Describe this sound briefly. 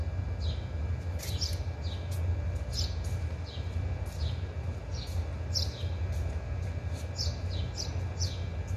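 Small birds chirping over and over in short, sharp, downward-sliding chirps, over a steady low hum.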